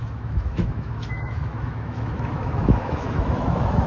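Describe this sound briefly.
Road traffic.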